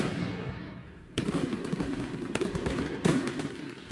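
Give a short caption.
A fountain firework spraying sparks with a steady rushing hiss, broken by a series of sharp bangs scattered through.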